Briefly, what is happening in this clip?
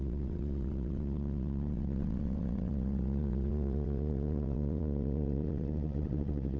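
Sport motorcycle engine, heard on board.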